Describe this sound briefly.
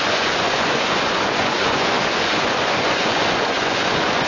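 Wind and wheel-on-rail noise from a moving diesel train, heard through an open carriage window.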